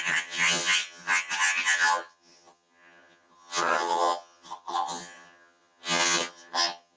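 Baby giggling: a quick run of short giggles, then a few separate breathy laughs with short pauses between them.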